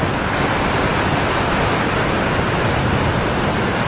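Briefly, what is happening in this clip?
Steady rush of wind on the microphone of an action camera mounted low on a motorcycle riding at road speed. No engine note stands out.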